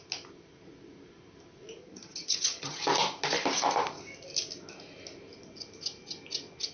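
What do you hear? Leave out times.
Metal spoon clinking and scraping against a ceramic mug and a mixing bowl while scooping thick beaten coffee mixture into the mug. Scattered single clinks.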